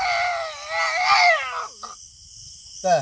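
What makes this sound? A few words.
human voice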